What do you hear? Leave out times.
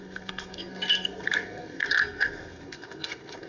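Small hard plastic parts clicking and rattling as a circuit board is fitted into its plastic cover and set into a plastic housing.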